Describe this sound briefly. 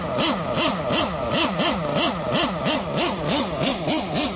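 Nitro RC buggy's glow engine running.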